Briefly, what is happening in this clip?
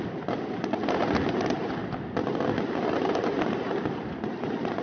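Daytime aerial fireworks crackling overhead: a dense, unbroken stream of many small overlapping pops as the crackle bursts go off.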